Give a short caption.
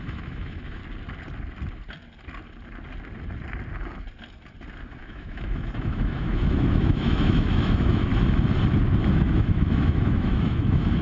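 Wind buffeting the microphone of a helmet camera and mountain-bike tyres rolling over loose gravel and dirt on a fast downhill run, a dense low rumble.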